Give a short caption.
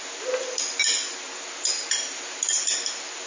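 A metal spoon clinking and scraping against a bowl as gelatin cubes in milk are scooped up, in irregular short taps.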